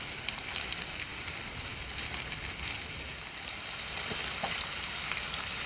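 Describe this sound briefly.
Pieces of rainbow trout sizzling steadily in hot oil in a non-stick frying pan, with scattered small pops.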